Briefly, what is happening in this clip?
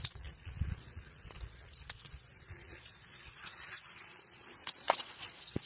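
Water under mains pressure jetting out of a struck PEX water pipe, a steady hiss with splashing onto the soil and knocks of hands and a brass push-fit coupling being worked onto the pipe end.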